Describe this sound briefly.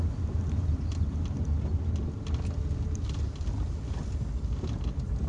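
Hyundai Santa Fe driving slowly over a bumpy dirt track, heard from inside the cabin: a steady low rumble of engine, tyres and suspension with many small knocks and rattles.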